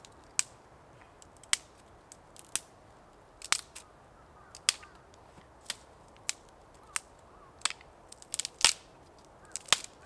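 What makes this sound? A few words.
knocking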